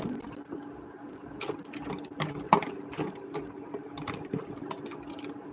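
Cooked mussel shells clacking against each other and the pan as they are stirred and handled in the boiling soup, in irregular clicks with a sharper clack about two and a half seconds in, over a steady low hum.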